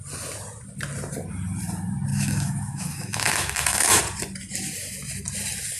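Rustling and crinkling of a bag and packaging being handled, with a louder burst of crinkling about three and a half seconds in.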